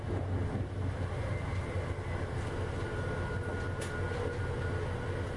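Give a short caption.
Amtrak Illinois Zephyr passenger train running at speed, heard from inside a car: a steady low rumble of wheels on rail with faint whining tones over it.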